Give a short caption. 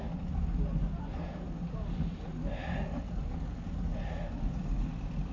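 Wind and road rumble on the microphone of a camera riding along on a bicycle, steady throughout.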